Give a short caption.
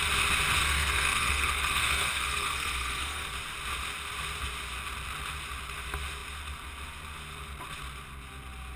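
Car at speed heard from inside the cabin.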